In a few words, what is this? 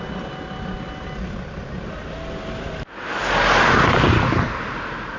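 crossing bell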